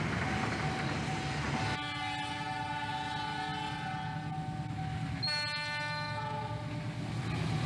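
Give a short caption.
CC 206 (GE C20EMP) diesel-electric locomotive horns sounding three long blasts, each a chord of several tones held together.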